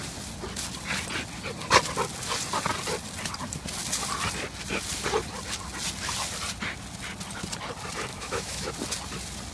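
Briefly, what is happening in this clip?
A dog panting while it sniffs and rolls in dry grass and leaves.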